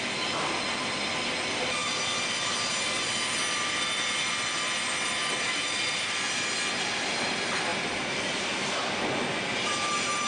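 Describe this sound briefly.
Programmable four-blade multiple saw (FORMA DZ-4-650) running steadily with a high whine from its spinning blades, cutting a live-edge board as it feeds through, with a louder cutting surge now and then.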